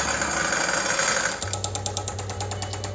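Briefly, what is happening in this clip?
Chocolate fountain's auger motor switched on and running.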